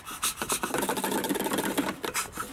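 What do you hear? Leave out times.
Plastic rubbing, scraping and clicking as a yellow spout is worked in the filler of a white plastic tank, with irregular knocks from handling.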